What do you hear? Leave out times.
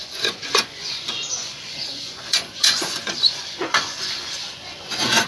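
Several sharp metallic clinks and knocks.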